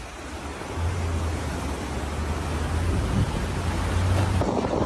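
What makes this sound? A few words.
floodwater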